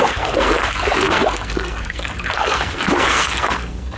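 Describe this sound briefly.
Bare feet wading through shallow muddy water, with a splash and slosh at each step.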